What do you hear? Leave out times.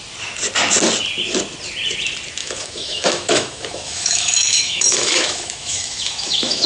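A knife slitting the packing tape and cardboard of a taped shipping box, on and off throughout: scratchy tearing and scraping rasps with many sharp clicks and knocks.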